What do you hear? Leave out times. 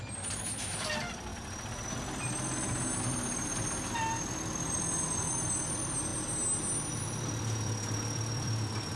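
McNeilus automated side-loader garbage truck with a natural-gas engine running with a steady low hum and a thin high whine as it pulls up and idles. It gives several short sharp air hisses.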